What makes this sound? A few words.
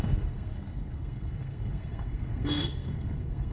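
car horn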